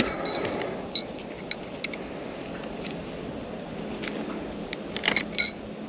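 Light metal clinks from the steel hooks of a ladder-section strap being handled, a few scattered clicks with a short cluster of louder clinks about five seconds in.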